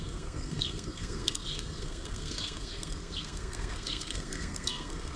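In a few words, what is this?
bird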